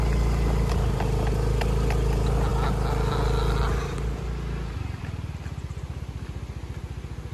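A motor vehicle's engine running steadily, with a few light clicks. About four and a half seconds in, it drops to a quieter, rapid, even pulsing, like an idle, that fades away.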